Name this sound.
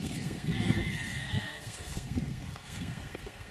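livestock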